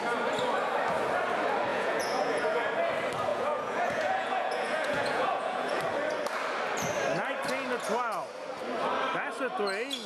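Basketball game in a large, echoing gym: the ball bouncing on the hardwood court and sneakers squeaking, over steady chatter from the crowd. The squeaks come in several short gliding bursts in the last few seconds.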